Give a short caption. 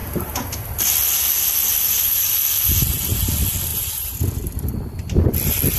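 Hand tools working on a Can-Am Commander's V-twin engine: ratchet-like clicking and metal handling.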